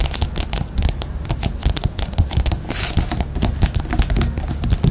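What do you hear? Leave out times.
Fingernails and fingertips tapping rapidly and irregularly on a wood-grain tabletop, with brief scratches of the nails across the surface.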